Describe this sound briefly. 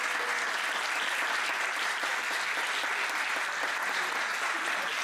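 A room of people applauding steadily.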